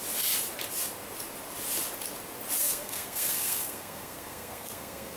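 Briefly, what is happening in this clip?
Cardboard rustling and scraping as a product box is slid out of its white cardboard outer sleeve.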